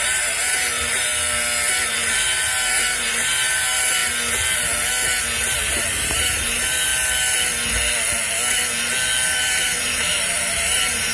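HP 82240B thermal printer printing slowly line by line, its print head and paper feed making a steady mechanical buzz with wavering tones as the paper advances.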